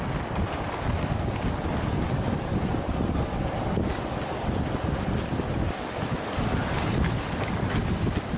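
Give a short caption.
Wind buffeting the microphone of a camera on a moving mountain bike, a steady low rushing with the rolling noise of the tyres on paved and dirt paths.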